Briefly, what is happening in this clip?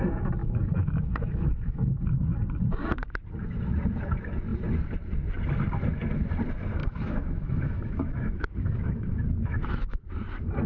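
Steady rush of wind and water as a Hobie Tiger Formula 18 catamaran sails, its hulls washing through the chop.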